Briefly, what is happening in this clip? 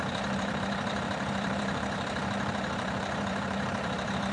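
Scania R620 hooklift truck's V8 diesel running steadily, driving the hydraulics as the hook arm folds down, a continuous hum.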